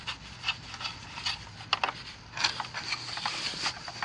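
Scattered light clicks and scrapes as a screwdriver turns screws into the plastic head unit of a Polaris 3900 Sport pool cleaner and the plastic parts are handled.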